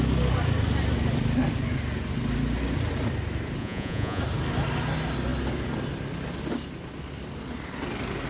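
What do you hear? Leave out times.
A diesel lorry's engine idling.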